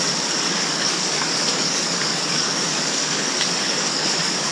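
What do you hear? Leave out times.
Forest ambience: a steady high-pitched insect chorus over a constant hiss like running water.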